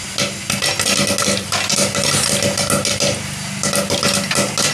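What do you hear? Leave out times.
Popcorn kernels popping in hot oil in a covered pan.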